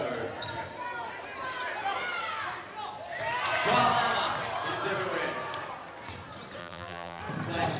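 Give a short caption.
Live basketball game in an echoing gym: a ball bouncing on the hardwood court among players' and spectators' voices.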